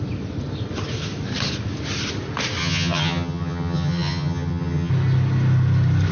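Light scattered clicks and scrapes of a common snapping turtle's claws on patio tiles as it walks. From about three and a half seconds in, a low steady hum grows louder beneath them.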